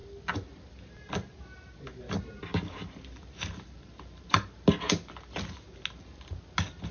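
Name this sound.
slime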